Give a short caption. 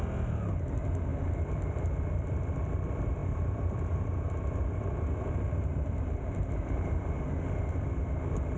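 Suzuki GSX-8S parallel-twin engine pulling in first gear with rising pitch.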